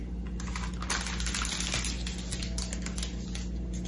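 A hardcover picture book being handled and turned around: a quick run of small clicks and paper rustles from the cover and pages, over a faint steady hum.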